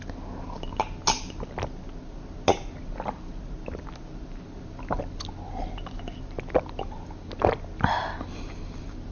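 A person chewing food close to a clip-on microphone, with scattered small clicks and crackles from the mouth.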